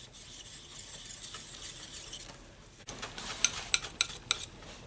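Metal palette knife scraping and spreading oil paint across a palette. About three seconds in comes a quick run of about five sharp clicks as the blade scrapes and taps against the palette.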